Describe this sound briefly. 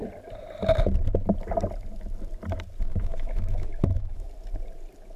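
Underwater water noise heard through a waterproof camera housing: a low, muffled rushing and sloshing of water as a spearfisher swims at and just below the surface, broken by scattered sharp knocks and clicks of gear against the housing.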